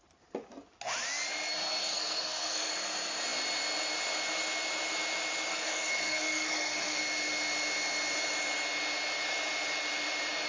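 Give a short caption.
A couple of clicks.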